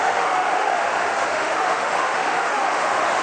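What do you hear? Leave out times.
Football stadium crowd applauding, a steady wash of clapping from a large crowd in the stands.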